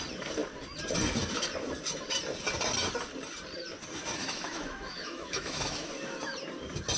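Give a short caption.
Dry sawdust poultry litter being scraped and shovelled with hand tools: a continuous rustle with irregular knocks and scrapes of the tool against the floor and walls.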